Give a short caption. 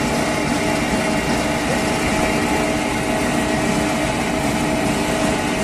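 John Deere tractor's diesel engine running steadily at low revs, driving the mobile apple press through its hoses.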